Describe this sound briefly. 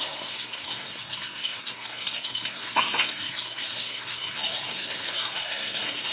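Boneless chicken pieces sizzling in hot oil on a tawa.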